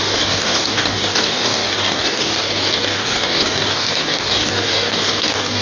Pl. de la Gare, Houdain, France - Houdain - Pluie
Houdain (Pas-de-Calais)
Premières pluies d'automne.
sur le toit de la terrasse (surface plastique/plexiglass)
ZOOM F3 + Neumann KM 184